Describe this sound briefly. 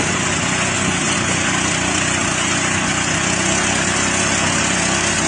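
Small petrol engine of a rotary garden tiller running steadily as its tines churn the soil.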